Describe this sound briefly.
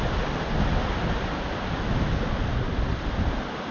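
Sea waves washing and breaking over a rocky shoreline in a continuous rushing surf, with wind gusting irregularly on the microphone.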